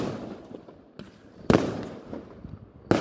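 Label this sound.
fireworks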